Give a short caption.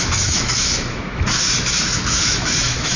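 Aerosol spray paint can hissing in many short bursts with brief gaps between them, over a low steady hum.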